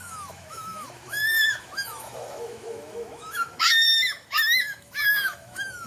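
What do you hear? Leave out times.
Puppy whining and yelping in a long run of short, high-pitched cries, many sliding down in pitch.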